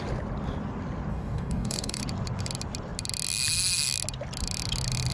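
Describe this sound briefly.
River water rushing steadily past.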